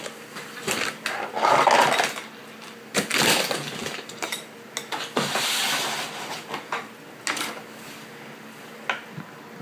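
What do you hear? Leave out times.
Irregular clattering, clinking and rustling as a ceramic bowl and other things are handled on a table, in bursts with several sharp knocks.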